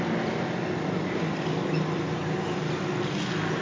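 Diesel locomotive engine running at a steady idle: a loud, even hum that holds one pitch throughout.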